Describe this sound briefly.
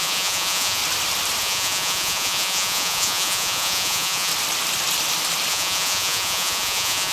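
Steady rain, an even hiss with scattered drop ticks.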